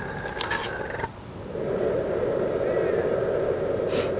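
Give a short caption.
Propane burner under a brew kettle being relit: a handful of sharp clicks from a long lighter.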